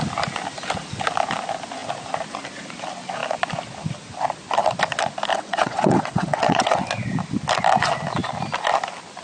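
A dog licking and chewing frozen liverwurst ice in a plastic bowl: irregular wet smacks and clicks, coming in quicker clusters about halfway through and near the end.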